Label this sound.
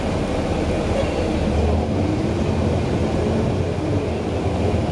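bus engine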